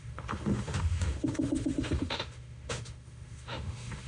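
A bird's low, quickly pulsed cooing call, about nine short notes lasting under a second, heard about one and a half seconds in. A few light taps come around it.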